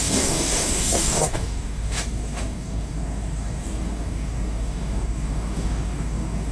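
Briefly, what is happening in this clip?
Inside an 81-760A 'Oka' metro car: a steady low hum.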